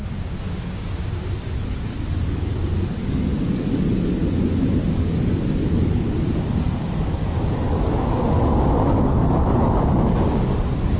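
Rushing wind and motor noise from an electric FPV model airplane flying low and fast. It is a steady rumble that swells partway through and is loudest about nine seconds in.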